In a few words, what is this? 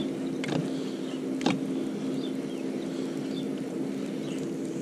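trolling motor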